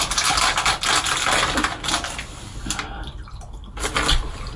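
Light rustling and clicking handling noises, dense for the first couple of seconds, then sparser, with a few sharper clicks later.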